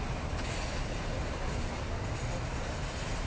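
Steady low rumble of street traffic noise, picked up by a phone's built-in microphone.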